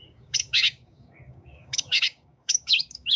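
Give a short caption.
Long-tailed shrike (cendet) singing. First come a few separate short downslurred notes.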